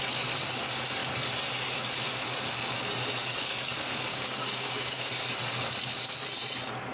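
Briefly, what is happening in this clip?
Faucet running a steady stream of water into a stainless steel sink and over a metal mesh strainer.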